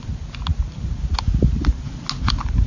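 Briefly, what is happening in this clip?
Scattered light metallic clicks and taps of 22-250 cartridges being handled and pressed into the Thompson/Center Compass rifle's detachable box magazine. Under them runs a low, uneven rumble of wind on the microphone.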